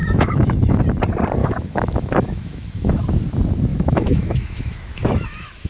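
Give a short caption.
Wind buffeting a GoPro's microphone in a storm, a loud uneven rumble that rises and falls in gusts, with scattered short knocks and splashes of steps through shallow floodwater.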